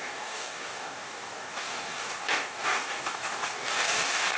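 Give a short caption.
Zempire Kitpac Spike bamboo folding table being handled and packed away: scattered clicks and knocks of its wooden boards and metal fittings.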